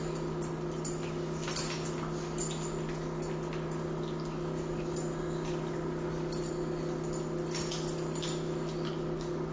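Eating at a table: scattered small clicks and taps of chewing and handling food, the loudest a little over one and a half seconds in, over a steady low hum.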